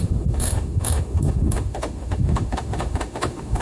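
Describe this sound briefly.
Small hand ratchet clicking as it drives screws back into a motorcycle's side fairing panel.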